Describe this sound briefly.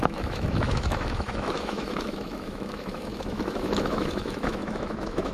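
Mountain bike rolling over a loose, rocky trail: tyres crunching and skittering over stones with a running rattle of the bike's parts.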